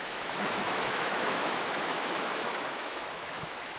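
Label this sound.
water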